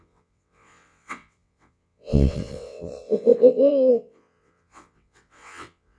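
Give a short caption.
Hard 3D-printed plastic connector being handled and fitted into a routed hole in plywood.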